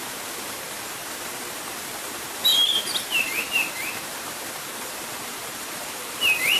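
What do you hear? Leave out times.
Orange-headed thrush singing.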